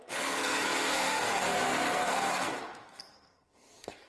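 Cordless jigsaw cutting into a hardwood floor board, squaring out a drilled starter hole. It runs steadily for about two and a half seconds, then winds down and stops.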